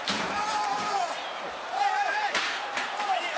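Steel folding chair banging twice, about two seconds apart, each a sharp metallic bang, with arena voices underneath.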